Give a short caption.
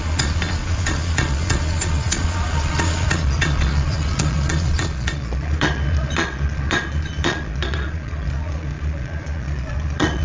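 Blacksmith's hand hammer striking red-hot iron bar stock on an anvil.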